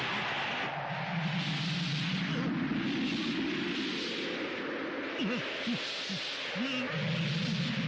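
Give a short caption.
Film soundtrack storm effects.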